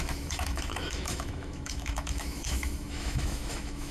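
Computer keyboard being typed on: a quick, irregular run of key clicks as a short phrase is entered, thinning out near the end, with a faint steady hum beneath.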